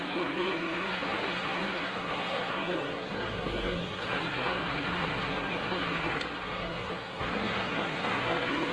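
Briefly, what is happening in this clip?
Radio-controlled Huina dump truck's motor and drivetrain running under load as the truck churns in deep mud.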